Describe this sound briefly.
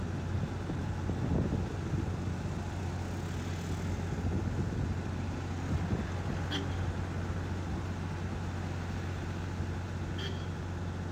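Asphalt distributor truck running steadily with a low, even hum.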